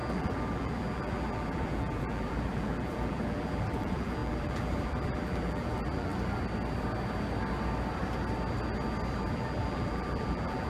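Metro train standing at an underground platform with its doors open: a steady hum and rumble of its running equipment, with a thin high-pitched whine held on one note.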